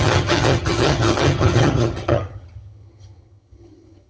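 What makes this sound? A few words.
hand saw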